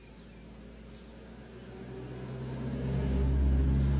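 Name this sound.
jeep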